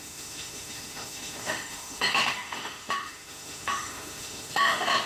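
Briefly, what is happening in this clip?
Chicken and pork adobo simmering in vinegar and soy sauce in a pan, a steady bubbling sizzle.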